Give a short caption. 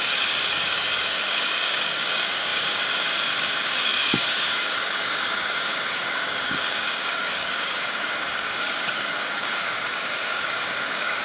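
Electric heat gun blowing steadily, an even fan-driven hiss, aimed at clear soda-bottle plastic to shrink it down onto a pipe.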